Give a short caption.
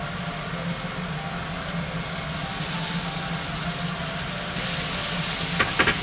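Hamburger patties sizzling in hot oil in a frying pan.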